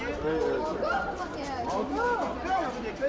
Brussels, Manneken Pis - drukte op straat @ Manneke Pis